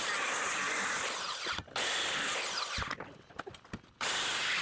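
Handheld circular saw cutting through the ends of wooden rafters, trimming the rafter tails to length. It runs through one long cut, stops for about a second around three seconds in, then cuts again, its whine falling as it spins down near the end.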